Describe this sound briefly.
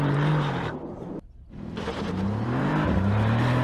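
Two separate runs of a Porsche Panamera E-Hybrid accelerating hard from a standstill.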